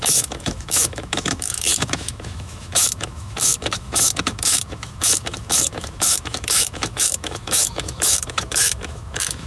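Socket ratchet clicking in short back-and-forth strokes, about three a second with a short pause, driving in the bolts of a blower motor resistor. A low steady hum runs underneath.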